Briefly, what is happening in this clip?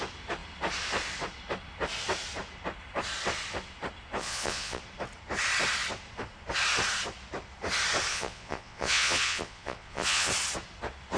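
Steam locomotive working hard with a passenger train: a steady beat of exhaust chuffs with hissing steam, growing louder and a little quicker as it draws near.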